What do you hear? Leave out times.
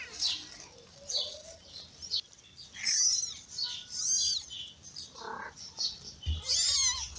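Newborn kittens mewing: many short, high-pitched cries, one after another, sometimes overlapping.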